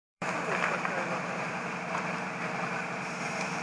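A fire engine's engine running steadily at the scene, starting abruptly about half a second in, with voices faintly in the background.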